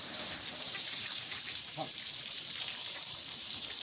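Water from a hose spraying in a steady hiss onto a cow's wet hide and splashing onto the muddy ground. A brief voice is heard about halfway through.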